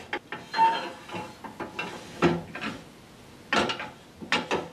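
Wood lathe tool-rest post scraping and clunking in the banjo as it is worked up and down, with a short squeak about a second in and several sharp knocks near the end. The post hangs up and won't slide freely: the banjo needs cleaning and lubrication.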